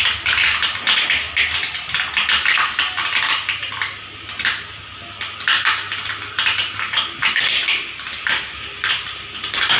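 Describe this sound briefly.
Cooking oil heating in a small tempering pan on a gas burner.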